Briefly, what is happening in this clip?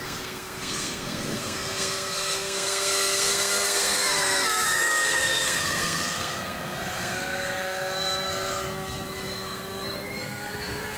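Electric motor and propeller of a Flex Innovations RV8 radio-controlled model plane whining in flight. The pitch rises and falls as the plane passes and the throttle changes.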